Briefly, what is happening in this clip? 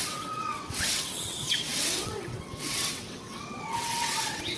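Baby macaque crying.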